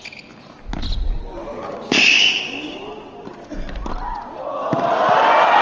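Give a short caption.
Tennis rally on a hard court.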